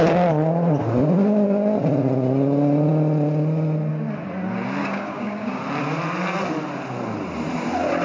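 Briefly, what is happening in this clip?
Rally cars, among them a Ford Focus RS WRC and a Mitsubishi Lancer Evolution X, passing one after another at full throttle. Their engines rev up and fall away again and again through quick gear changes, over tyre and gravel noise.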